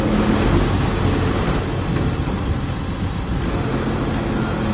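Truck engine running steadily: a low, even hum under a wash of outdoor noise.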